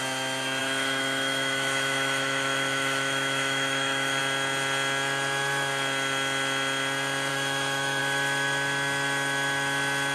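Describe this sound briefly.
A backpack leaf blower and four shop vacuums running together, pulling air through a 4-inch corrugated hose into a steel drum: a steady whine with several pitches at once.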